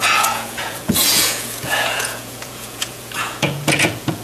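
Rustling and a few clicks and knocks from handling a drill fitted with a long flexible drill bit: three short rustles in the first half, then a quick cluster of clicks near the end.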